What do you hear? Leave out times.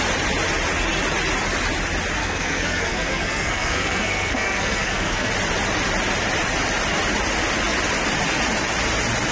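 Steady rushing noise of water from heavy rain and muddy floodwater running through a flooded street.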